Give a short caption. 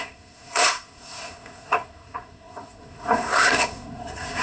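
Plastic casing and parts of an opened Singer 7466 sewing machine being handled.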